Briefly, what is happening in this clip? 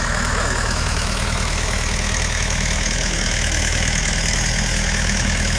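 Engine of a self-propelled boom sprayer running steadily as it moves through the crop.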